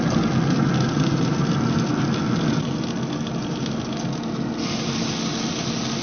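Steady rushing, hissing noise with a low hum underneath; a higher, brighter hiss joins about four and a half seconds in.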